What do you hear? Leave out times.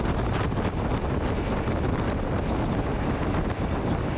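Steady wind rush on the microphone and road noise from a Yamaha Ténéré 700 cruising at highway speed, its 689 cc parallel-twin engine running underneath.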